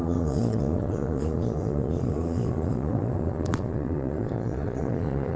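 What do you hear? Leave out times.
British Airways Boeing 777-236ER jet engines heard from the ground as it flies overhead: a steady low rumble with several humming tones, some sliding slowly lower.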